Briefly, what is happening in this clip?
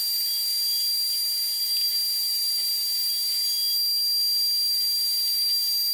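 CNC-driven trim router spinning at high speed and cutting into plywood, with a vacuum hose nozzle sucking up the dust beside the bit: a steady high whine over airy hiss.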